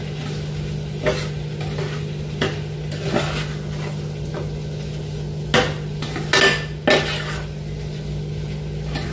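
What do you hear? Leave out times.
A metal spoon stirring potato masala in a stainless steel frying pan, over a light sizzle of frying.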